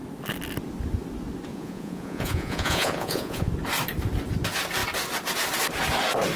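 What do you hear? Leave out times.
A cardboard display box opened by hand and a bat in clear plastic wrap slid out of it: scraping cardboard and crinkling plastic.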